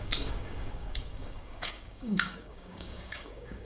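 Wet smacking and sucking sounds of people eating fish curry and rice with their hands and licking their fingers, with a few sharp smacks and a low rumble over the first two seconds.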